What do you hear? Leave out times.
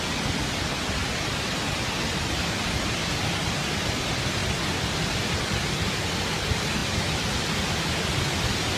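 Muddy floodwater blasting out of a dam's relief valve in a huge spray: a steady roar of rushing water that does not change.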